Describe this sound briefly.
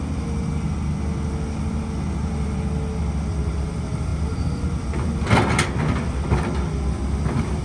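Heavy construction machinery at work: a diesel engine runs under varying load with a steady whine over it.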